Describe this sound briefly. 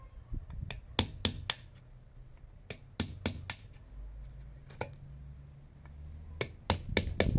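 Hammer tapping a steel chisel along a hollow fired-clay brick, scoring it to cut it by hand.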